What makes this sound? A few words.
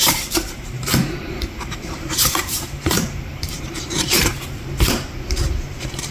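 trading cards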